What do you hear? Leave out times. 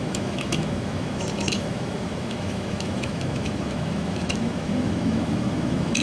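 Small plastic clicks and taps of a coreless motor being fitted into a 3D-printed plastic boat hull and its mount worked with a small screwdriver.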